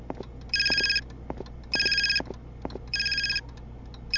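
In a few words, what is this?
phone ringtone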